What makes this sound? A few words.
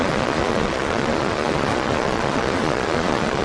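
ambient noise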